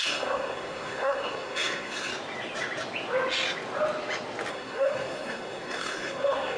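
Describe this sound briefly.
Parakeets calling in short, scattered bursts.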